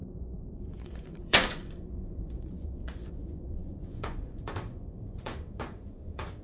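A paper bag of groceries is set down on a hard floor with one sharp thunk about a second in. Several lighter, irregular clicks follow, over a steady low hum.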